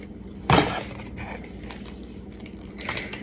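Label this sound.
packaging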